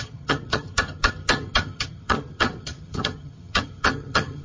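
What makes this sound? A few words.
hammer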